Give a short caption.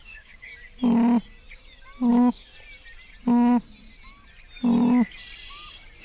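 Animal calls.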